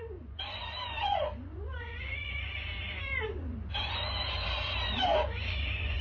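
Domestic cat meowing in long drawn-out yowls, each rising and falling in pitch, at a talking hamster plush toy that repeats each call back in turn through its small speaker. Cat and toy alternate about four times.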